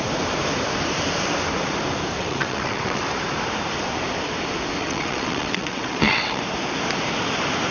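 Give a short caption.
Steady rushing of a waterfall, an even continuous roar of falling water.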